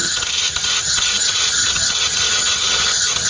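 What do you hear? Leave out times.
MIG welder arc crackling steadily while laying a weld bead on steel.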